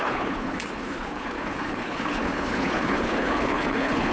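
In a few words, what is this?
rifle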